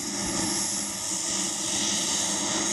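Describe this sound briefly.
Radio-controlled L-39 Albatros model jet's engine running with a steady high whine while it taxis. The whine sinks slightly.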